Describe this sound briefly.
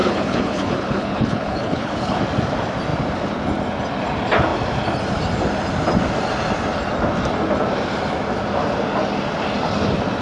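MAN tipper truck's diesel engine running with a steady rumble and rattling.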